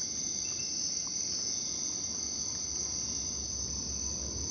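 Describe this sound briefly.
Night-time jungle insect chorus: a steady high-pitched shrill.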